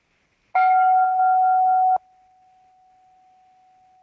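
A single struck bell-like chime rings out under a second in. About a second and a half later it drops suddenly to a faint lingering tone of the same pitch.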